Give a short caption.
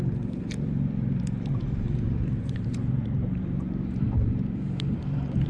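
A low, steady engine hum, with small clicks and handling sounds scattered over it from small chub mackerel being gutted by hand.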